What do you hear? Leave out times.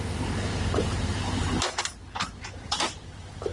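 Stone and concrete rubble clacking as a tractor-mounted backhoe bucket works the pile.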